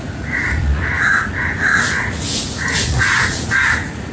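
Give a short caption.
Crows cawing repeatedly in short calls.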